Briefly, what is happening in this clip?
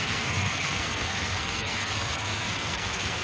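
OO gauge model trains running along the layout's track: a steady rumble and whirr of wheels and motors with a low hum.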